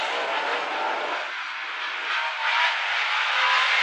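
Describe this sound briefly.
WISSOTA Late Model V8 dirt-track race cars running hard around the oval, the engine noise swelling and fading as the cars pass.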